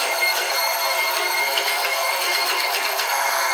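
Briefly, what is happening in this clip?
Hydraulic forging press working a red-hot steel billet between flat dies: a steady high whine made of several held tones, with many fine clicks running through it.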